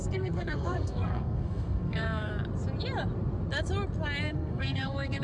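A woman talking inside a moving car, over the steady low rumble of the car's engine and road noise.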